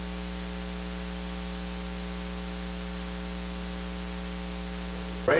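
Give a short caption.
Steady electrical mains hum: a low, unchanging buzz with a ladder of overtones over faint hiss.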